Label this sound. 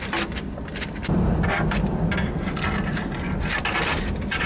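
handling noise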